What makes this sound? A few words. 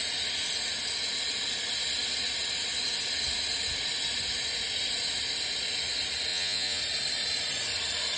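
hiss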